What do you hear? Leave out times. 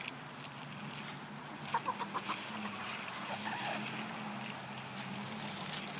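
Hens clucking softly.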